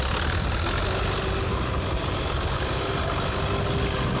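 Fiat tractor's diesel engine running steadily under load as it drags a rotary tiller through a flooded rice paddy.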